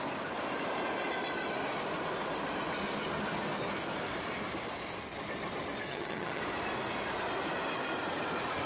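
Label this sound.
freight train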